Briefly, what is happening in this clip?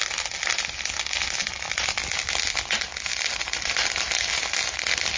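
Lump charcoal burning in a chimney starter, crackling in a dense run of sharp snaps and pops.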